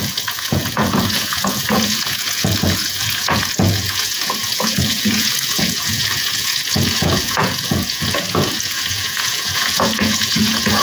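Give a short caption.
Sliced onion and garlic sizzling in hot oil in a nonstick frying pan, stirred with a wooden spoon that scrapes and knocks against the pan over and over.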